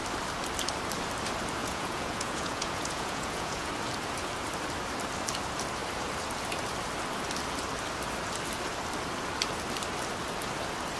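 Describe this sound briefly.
Steady rain: an even hiss with many scattered, sharp drop ticks.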